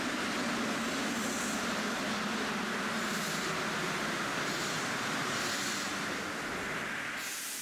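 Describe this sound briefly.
Paris Métro MP59 rubber-tyred train running into an underground station: its rumble builds and holds, with a low tone that falls in pitch as it slows.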